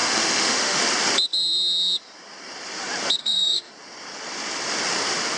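Whitewater rapids rushing steadily. A little over a second in, a high steady tone sounds for under a second, and it comes again briefly about three seconds in. Each time the water noise drops away after it and then swells back up.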